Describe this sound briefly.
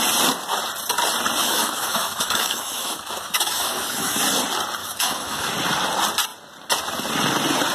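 Wet concrete sloshing and splattering as it is worked into a foundation trench and pile hole, a continuous noisy wash that dips briefly again and again.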